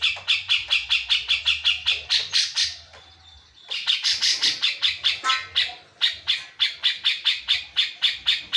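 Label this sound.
bulbul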